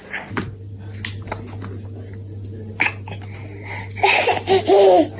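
A baby babbling in a few short vocal sounds about three and a half seconds in, over a faint steady hum with a few light clicks.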